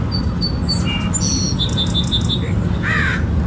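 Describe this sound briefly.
Hummingbirds at nectar feeders chirping: many quick high chips.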